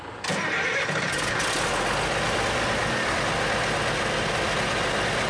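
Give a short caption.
Diesel engine idling.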